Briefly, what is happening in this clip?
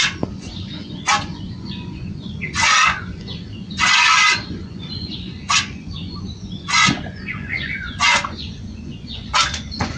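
Milk squirting into a pail as a cow is hand-milked with one hand.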